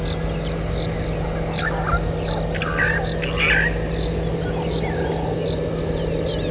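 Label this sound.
wildlife chorus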